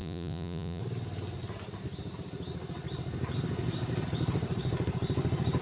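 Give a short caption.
Two small motorbikes, one a Yamaha scooter, approaching and growing steadily louder as they draw near, over a steady high-pitched whine.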